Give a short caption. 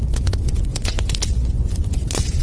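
Wood fire crackling in a fireplace: irregular pops and snaps over a low steady rumble.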